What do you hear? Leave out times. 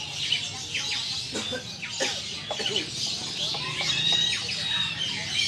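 Birds calling, with chicken-like clucking and many short, sharp chirps over a steady hiss.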